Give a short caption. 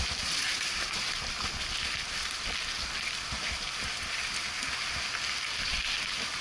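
Mountain bike riding down a dirt singletrack: a steady hiss of tyres on dirt, with frequent short rattles and knocks as the bike goes over bumps.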